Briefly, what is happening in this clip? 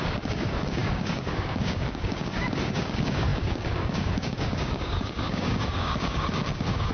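Fireworks going off in a rapid, continuous barrage: bursting shells and crackle one on top of another, with no gaps.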